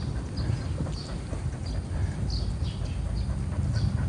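A pointer dog panting over a low rumbling noise, with short high chirps that fall in pitch repeating about every half second.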